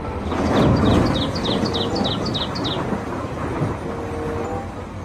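Heavy diesel machinery running with a low rumble. A load of dark earth pours from a bucket into a steel dump-truck bed with a loud rushing surge about half a second in and another near the end. A run of quick high chirps, like a bird's, is heard in the first half.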